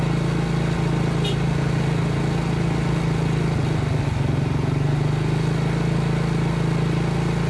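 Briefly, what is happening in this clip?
Freshly reassembled Honda Karisma 125 single-cylinder four-stroke engine running steadily at idle.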